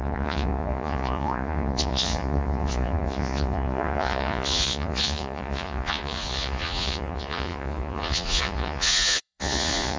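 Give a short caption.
Steady low background rumble of a zoo viewing area with faint indistinct voices, broken by short hissing rustles and a couple of sharp clicks.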